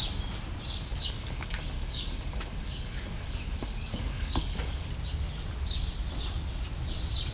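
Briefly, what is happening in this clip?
Small birds chirping over and over, short high calls repeated throughout, with a few sharp knocks and a low steady rumble underneath.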